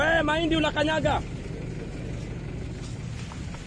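A man's voice for about the first second and a half, then a steady low rumble with no words.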